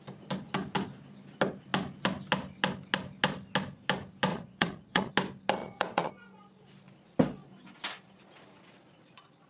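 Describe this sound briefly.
Hammer driving steel nails through the mounting plate of a forged wall hook rack into a plastered wall.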